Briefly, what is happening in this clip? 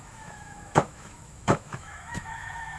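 A rooster crowing faintly.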